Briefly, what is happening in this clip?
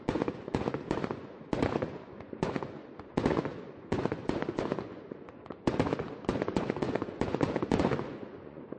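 Large aerial fireworks display.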